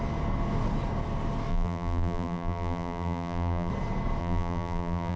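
Kyoto Tango Railway 'Tango no Umi' diesel railcar running at speed, heard from inside: the steady drone of its underfloor diesel engine and running gear, with faint steady whining tones over it.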